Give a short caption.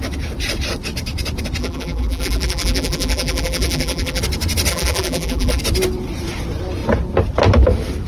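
Fine watercolour brush scrubbing and dabbing on Saunders Waterford paper: a fast, faint run of light scratchy strokes.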